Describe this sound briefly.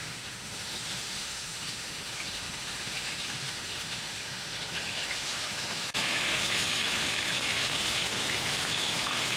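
Floured fish pieces frying in hot oil in a wide, shallow pan: a dense, steady sizzle.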